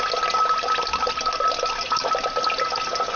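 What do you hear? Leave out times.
Fermented berry juice trickling and dripping in a thin stream from the spout of an old wooden basket press into a ceramic jug.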